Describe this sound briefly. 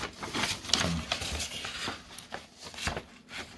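Folded paper poster rustling and crinkling as it is handled and unfolded, in an irregular run of crackles.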